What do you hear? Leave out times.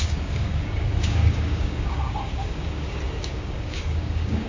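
Outdoor garden ambience.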